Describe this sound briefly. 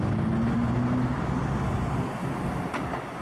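NJ Transit PL42AC diesel locomotive moving away under power, its engine running with a low steady hum.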